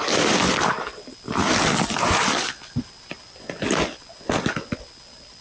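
Hooked largemouth bass splashing at the water's surface beside a canoe in two bursts of about a second each. A few short knocks follow, with a last brief splash.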